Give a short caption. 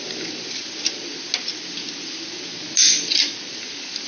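Steel safety wire being cut and worked off an aircraft engine's oil drain plug with hand cutters.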